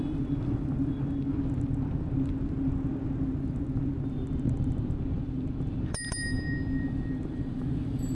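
Bicycle bell rung once about five and a half seconds in, a sharp strike followed by a ringing tone that lasts about a second, with a fainter ring starting near the end. Under it, the steady low rumble of the moving bicycle runs throughout.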